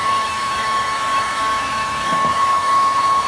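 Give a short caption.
Handheld heat gun running.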